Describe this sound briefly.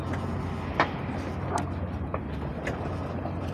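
Steady low rumble of wind and water around a small sailboat under way, with scattered clicks and knocks from lines and rigging being handled.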